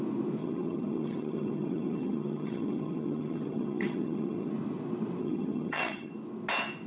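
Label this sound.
hammer and anvil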